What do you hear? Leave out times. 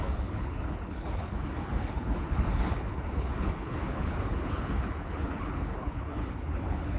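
R46 subway train running on elevated track after pulling out of the station, heard from inside the car: a steady rumble of wheels on rail and motors.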